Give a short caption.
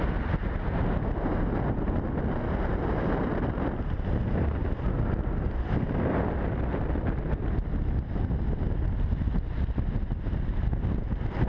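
Wind rushing over a helmet camera's microphone during a parachute descent under canopy: a loud, steady buffeting with a few stronger gusts.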